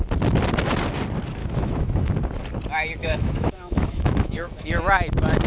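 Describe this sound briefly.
Strong wind buffeting the microphone in a continuous low rumble.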